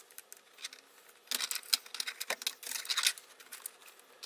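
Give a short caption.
Hands taking an inline skate apart to free its wheels: small metal-and-plastic clicks, ticks and scrapes from tools and axle bolts on the skate frame, in several short clusters.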